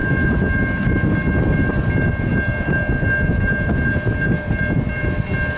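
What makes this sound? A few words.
train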